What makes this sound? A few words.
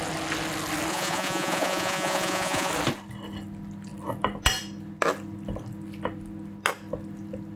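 frying pan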